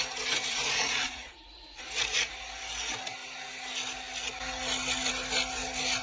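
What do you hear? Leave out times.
A small motor-driven wood lathe runs with a steady hum while a hand-held turning chisel cuts into the spinning wooden spindle, giving a continuous rough scraping of wood.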